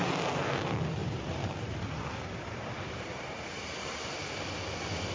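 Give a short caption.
F-35A fighter's single jet engine in afterburner on its takeoff roll and climb-out.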